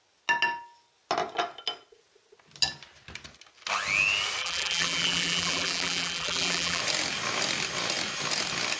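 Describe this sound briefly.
Electric hand mixer beating eggs into creamed butter and sugar in a ceramic bowl, its motor whirring steadily.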